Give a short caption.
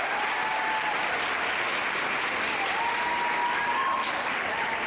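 Audience applauding and cheering after a dance performance.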